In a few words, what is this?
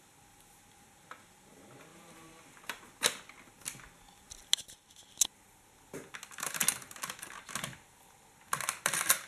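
toy tram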